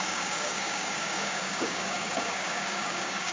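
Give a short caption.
Standing steam locomotive hissing steam steadily.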